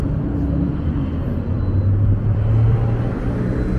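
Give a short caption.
Street traffic.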